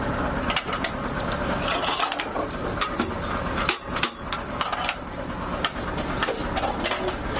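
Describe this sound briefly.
Metal clanks and knocks of the crew working the breech and loading gear inside an M109A7 Paladin howitzer's turret, over the steady low drone of the running vehicle.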